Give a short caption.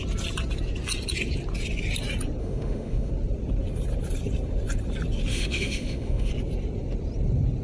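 Brief scrapes and clicks of a rubber-gloved hand handling an ark shell on gritty wet sand, in two short spells, over a steady low rumble of wind on the microphone.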